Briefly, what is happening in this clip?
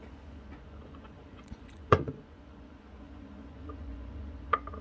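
Small hard objects being picked up and set down on a wooden bench top: three sharp clicks and knocks.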